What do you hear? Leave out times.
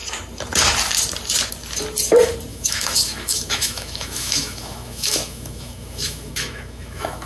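A plastic jar being pushed about and knocked over on a wooden floor by an African grey parrot.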